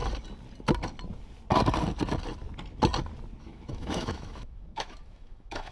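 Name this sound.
knocking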